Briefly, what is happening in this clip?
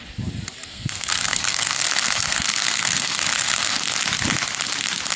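Black Cat Tropical Thunder ground fountain firework spraying sparks with a loud hissing crackle.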